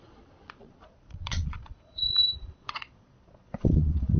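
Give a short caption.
Scattered light clicks and taps as small metal reel parts and tools are handled during disassembly, with several dull thumps.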